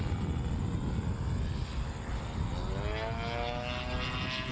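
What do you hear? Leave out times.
Radio-controlled model airplane's engine and propeller in aerobatic flight.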